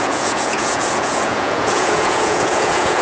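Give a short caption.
Abrasive scuff pad rubbed back and forth by hand over spray-painted wood door trim, a steady scratchy rubbing. The pad is knocking the gloss paint down to a satin sheen.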